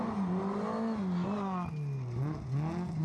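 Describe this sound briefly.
Rally car engines on a gravel stage, the revs climbing and dropping over and over through gear changes and lifts for corners.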